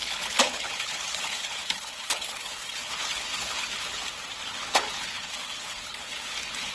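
Steady hiss of heavy rain, with three sharp taps of drops striking close by, about a half, two and four and a half seconds in.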